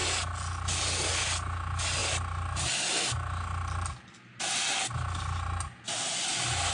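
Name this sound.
airbrush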